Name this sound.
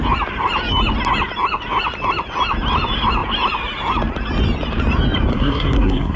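gull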